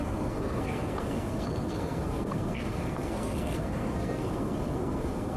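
Outdoor ambience over a frozen canal: a steady low rumble with scattered short, high chirps and pings throughout.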